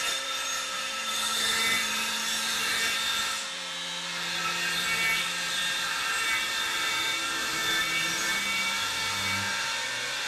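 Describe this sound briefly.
A vacuum cleaner used for dust extraction hums steadily.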